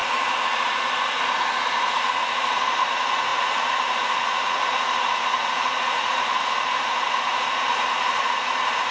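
Electric heat gun running steadily, its fan blowing hot air in an even rush with a faint steady motor whine.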